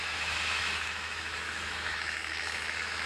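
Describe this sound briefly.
Massey Ferguson 8480 tractor's six-cylinder diesel engine running steadily under the heavy load of pulling an eight-furrow Kverneland plough, growing gradually louder as it comes closer.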